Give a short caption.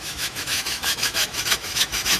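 Metal blades scraping and shaving a hardened earthen clay surface: quick repeated scraping strokes in several runs that change abruptly.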